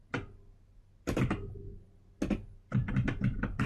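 Computer keyboard keystrokes entering a string of characters: a few separate clicks, then a quick run of about eight near the end.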